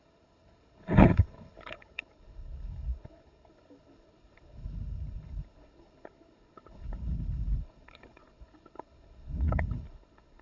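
Muffled sound from a GoPro underwater in its waterproof housing: a sharp knock about half a second in, then low whooshing swells every two seconds or so as water moves against the housing.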